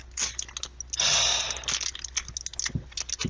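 Wax paper crinkling and tearing as it is peeled off a sticky homemade candy bar that it has stuck to: a run of small crackles, with one longer rustling tear about half a second in and a few soft knocks near the end.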